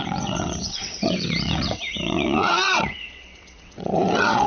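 A wild pig grunting in about four rough calls, the third the loudest, with birds chirping in the background.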